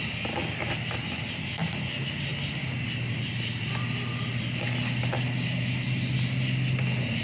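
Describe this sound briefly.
Crickets chirping steadily in a fast, even pulse.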